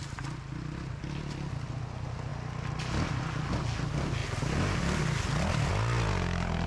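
Dirt bike engine running at low revs, then revving up and down and growing louder from about three seconds in.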